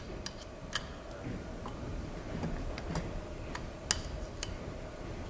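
A 4 mm Allen wrench clicking against the handlebar stem's faceplate bolts as they are tightened in turn: a string of irregular light metallic clicks, the sharpest one about three and a half seconds in.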